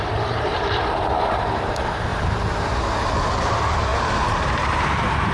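Airbus A220's Pratt & Whitney PW1500G geared turbofan engines on final approach: a steady jet rumble and hiss that grows slightly louder as the aircraft nears.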